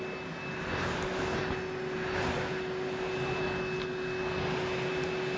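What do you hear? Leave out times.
Henry Cordless battery vacuum cleaner running steadily with a constant motor whine over the rush of suction, with scattered crackles as dirt is sucked up through the floor tool and hose.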